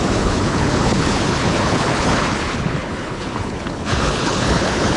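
Ocean surf washing and breaking over a shallow reef close by, with wind buffeting the microphone. The rush dips slightly and swells again about three and a half seconds in as another wave comes through.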